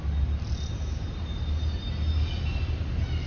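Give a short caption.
Outdoor forest ambience.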